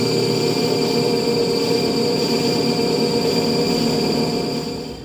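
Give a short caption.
Small electric motor of a foldable mini washing machine spinning its spin basket with a steady whine, holding a light load of a single sock.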